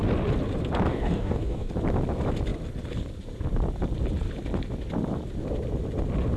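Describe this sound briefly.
Heavy wind buffeting on the microphone over the steady rumble of a husky-drawn racing rig rolling fast along a dirt trail.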